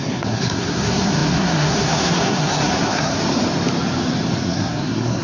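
Steady drone of a passing motor vehicle, swelling a little around the middle and easing off again, with a few faint clicks.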